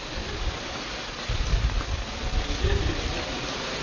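A low rumbling noise that swells about one and a half seconds in and eases off near the end.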